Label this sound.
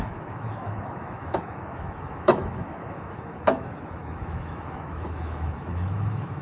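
ladder rack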